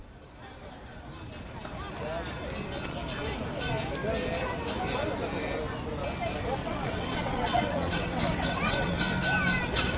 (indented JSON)
{
  "title": "Rincon de los Ninos, Montevideo, Uruguay - las campanas del tren",
  "date": "2011-03-19 17:50:00",
  "description": "the childrens train is aproaching and all the children ring their bell",
  "latitude": "-34.91",
  "longitude": "-56.16",
  "altitude": "19",
  "timezone": "America/Montevideo"
}